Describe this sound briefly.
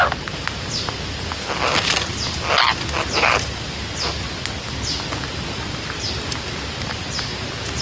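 Green parrots giving short calls.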